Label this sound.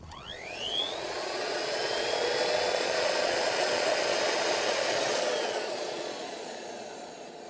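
air pump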